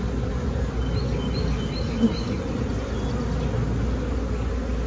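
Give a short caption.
A honeybee swarm buzzing steadily around an opened hive box as its frames are lifted out.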